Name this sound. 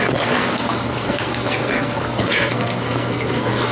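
puppy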